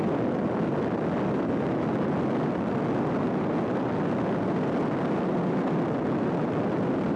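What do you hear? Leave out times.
Steady road and wind noise of a car driving at about 60 km/h, an even rushing sound that holds level throughout.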